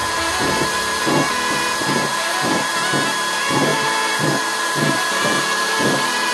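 Homemade blower-fed waste oil stove burning, a steady rushing hiss of air and flame with a faint regular pulse about twice a second.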